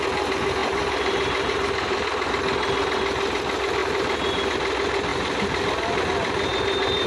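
Sonalika DI 745 III tractor's diesel engine idling steadily.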